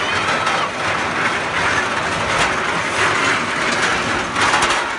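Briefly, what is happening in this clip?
Small fun-fair ride train running along its rail track: a steady loud rumble with many short rattles and knocks from the cars and wheels.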